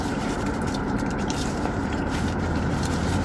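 Steady low hum and hiss of a running car heard inside its cabin, with faint chewing.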